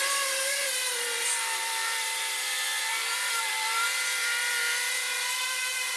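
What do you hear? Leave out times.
Handheld concrete grinder with a dust-extraction shroud and vacuum, grinding the surface of a concrete slab to prepare it for a calcium chloride moisture test.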